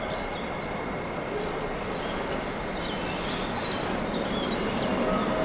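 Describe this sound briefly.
A train approaching from far off along the line: a low rumble that slowly grows louder, with a few bird chirps over it.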